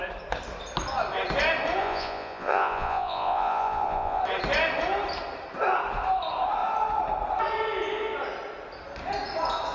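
Live basketball game sounds in a large gym: a ball bouncing on the wooden court with sharp thuds, and players' voices calling out, all echoing in the hall.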